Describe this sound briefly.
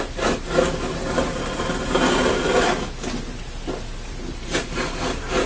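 Utility knife scoring the back of a sheet of tileboard hardboard.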